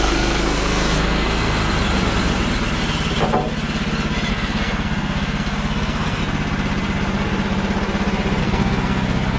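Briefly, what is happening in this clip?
Gas engine of a Woodland Mills portable bandsaw sawmill running steadily.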